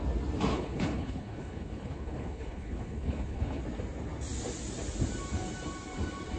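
Hankyu electric train at a station platform: a steady low rumble with two sharp wheel clacks about a second in.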